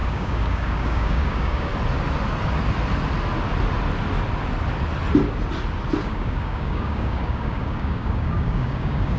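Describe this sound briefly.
Busy city street traffic.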